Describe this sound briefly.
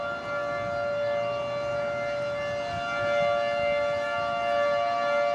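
Outdoor tornado warning sirens sounding.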